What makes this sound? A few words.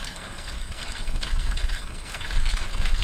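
horse-drawn plow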